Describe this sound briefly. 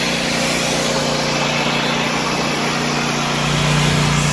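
Gravely ZT HD 52 zero-turn mower running with its blades engaged, mulching dry leaves through its mulch kit: a steady engine drone.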